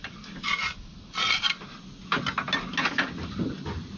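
Thick clay roof tiles scraping and rubbing against one another and the wooden battens as they are handled and slid into place. A few short scrapes, then a quicker run of them in the second half.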